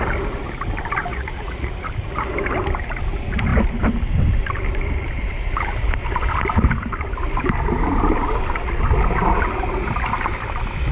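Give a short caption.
Muffled underwater noise picked up by a camera held below the surface: water rushing and gurgling against the camera, with frequent irregular knocks and clunks.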